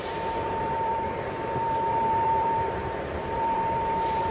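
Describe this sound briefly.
Train running along the track, heard from on board: a steady rumble.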